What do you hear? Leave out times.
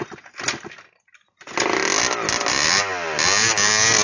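Dirt bike engine revving hard on a steep trail climb, its pitch swinging up and down, after a few short sputters as it catches.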